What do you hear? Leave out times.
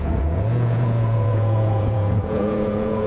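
Motorcycle engine heard on board while riding, with wind noise over the microphone.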